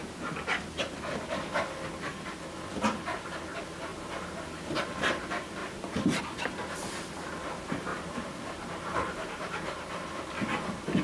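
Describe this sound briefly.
Dogs panting.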